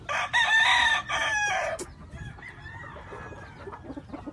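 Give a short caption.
Gamefowl roosters crowing.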